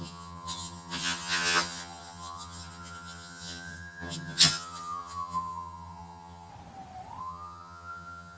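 An emergency vehicle siren in a slow wail: a single tone rising and falling over several seconds at a time. A few clicks come early, and a sharp knock about four and a half seconds in is the loudest event.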